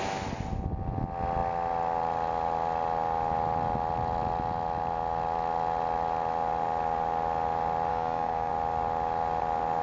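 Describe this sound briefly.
Dragonfly microlight trike's engine and propeller running at a steady pitch in flight, heard through on-board cameras, with wind noise.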